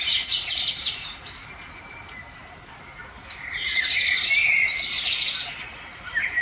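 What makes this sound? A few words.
bird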